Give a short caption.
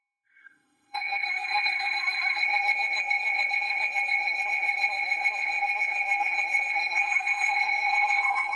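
NOAA weather alert radios sounding their warning alarm, a loud rapid pulsing beep, for a severe thunderstorm warning.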